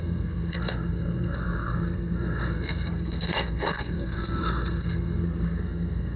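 A pet tearing at a soccer ball, shredding its cover and strings: scattered small clicks and scratches, with a sharp snap about three seconds in followed by a brief burst of tearing.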